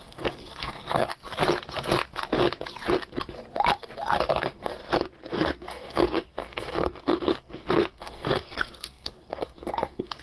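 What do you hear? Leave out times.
Hard ice being bitten and crunched between the teeth and chewed, close to the microphone: a dense, unbroken run of sharp crunches.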